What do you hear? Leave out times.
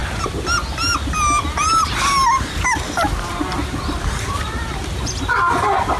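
Young puppies whimpering and squeaking softly, in short high calls scattered now and then, with thin higher chirps among them.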